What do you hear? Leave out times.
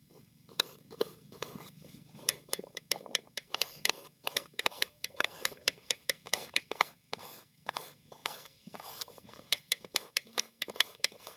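Knife chopping apple into small pieces on a metal platter.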